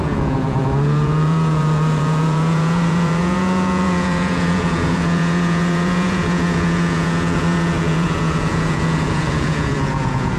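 Snowmobile engine running at speed. The revs dip and climb back about a second in, then hold steady.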